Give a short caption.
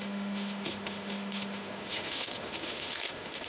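Cloth rubbing, with crinkling and scraping as a long wrapped strip is wiped and handled by hand.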